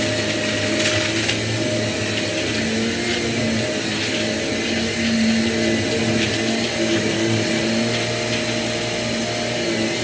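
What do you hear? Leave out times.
Bagless upright vacuum cleaner running steadily as it is pushed back and forth over carpet, its motor hum shifting a little with each stroke.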